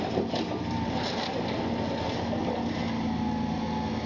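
Hydraulic demolition excavator running steadily under load, its diesel engine and hydraulics working, with a few brief cracks of concrete rubble in the first second and a half.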